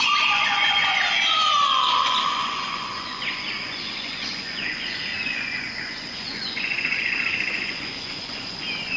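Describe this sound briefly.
Many birds chirping and whistling over a steady high tone.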